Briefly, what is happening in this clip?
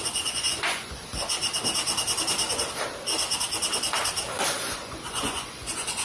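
Colored pencil rubbing on sketchbook paper in quick back-and-forth shading strokes, faint and scratchy.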